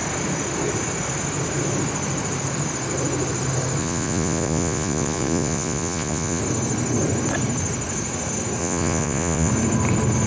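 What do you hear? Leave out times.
Steady high insect trill, typical of crickets.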